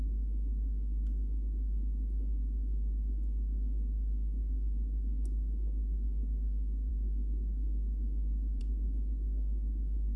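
Steady low whirring hum of a running freezer, heard from inside the freezer compartment, with a few faint ticks.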